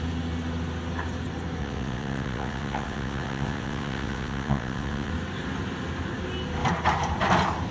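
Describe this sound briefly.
Diesel engine of a Caterpillar 320D hydraulic excavator running steadily under load while it loads soil into a dump truck.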